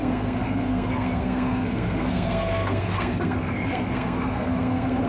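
Tracked JCB excavator's diesel engine running steadily while the hydraulics work the bucket through its curl, with a few light knocks near the middle.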